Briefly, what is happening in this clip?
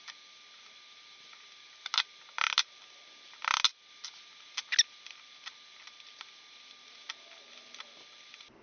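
Small metal clicks and scrapes of a screwdriver prying at the little tabs of an old car radio control's housing.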